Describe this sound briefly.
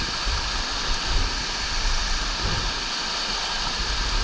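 Water rushing over the boulders of a small mountain creek: a steady hiss from its cascades.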